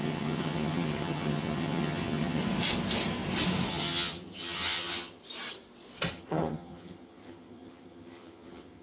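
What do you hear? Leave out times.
Brake cleaner sprayed in short hissing bursts into the steel vacuum cylinder of a HydroVac brake booster.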